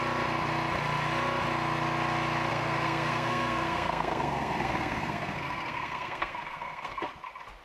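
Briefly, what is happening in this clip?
A motor running steadily with a constant hum.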